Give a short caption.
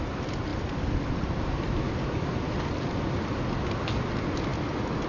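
Steady low rumble of wind and ocean surf, with a few faint light clicks scattered through it.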